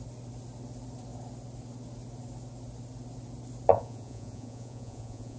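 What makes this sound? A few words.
chess move sound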